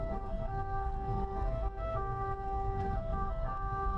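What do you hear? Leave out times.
Fire engine's two-tone siren heard from inside the cab.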